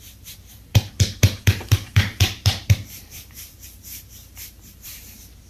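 A hand patting a dog's belly: nine quick pats, about four a second, starting about half a second in, with lighter rubbing of the fur before and after.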